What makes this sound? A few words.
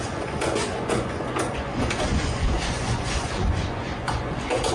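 screwdriver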